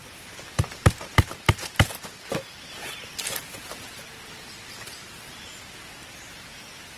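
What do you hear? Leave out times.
Machete strokes on wooden sticks.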